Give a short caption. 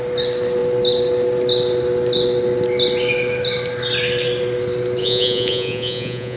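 Woodland songbirds singing and calling.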